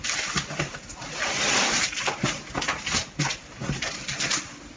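Rustling, scraping and knocking of a cardboard shipping box being picked up and handled, with scattered clicks and a longer rustle about two seconds in.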